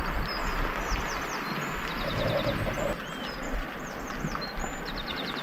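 Small birds singing, with repeated quick high trills and short chirps, over a soft steady hiss and a low rumble.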